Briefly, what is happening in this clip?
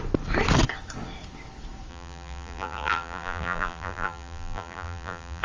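Plastic bottles handled.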